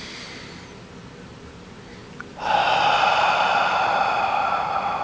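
A man's long, audible exhale through the mouth with a breathy 'ha', part of slow qigong breathwork. It starts suddenly about two and a half seconds in and slowly fades.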